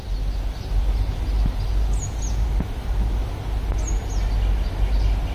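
A steady low rumble that slowly grows louder, with a few short, high bird chirps and two light clicks near the middle.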